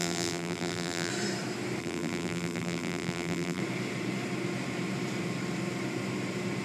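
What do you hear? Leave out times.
Automatic tunnel car wash running: a steady drone of its machinery with the hiss of water and foam spraying on the rotating cloth curtains.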